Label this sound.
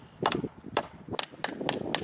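hammer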